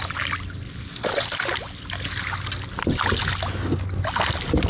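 Water splashing and sloshing with a few short knocks against a kayak as a hooked spotted seatrout is brought in and netted.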